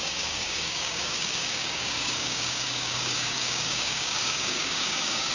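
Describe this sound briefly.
Kato N gauge Type 8620 steam locomotive and Series 50 carriages running on a model track loop: a steady soft hiss of wheels on rail and the small motor.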